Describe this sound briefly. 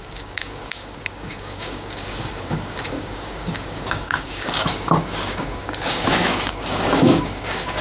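Plastic scraping, rubbing and clicking as a BMW key fob is pressed into its replacement case shell and snapped shut.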